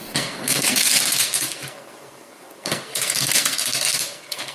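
LEGO Technic 42110 Land Rover Defender chassis pushed along in high fourth gear: the plastic drivetrain gears and the model's piston engine clatter in fast clicks, in two pushes of about a second and a half each. The engine is struggling and its speed fluctuates under the drivetrain's resistance, but the gears do not crack.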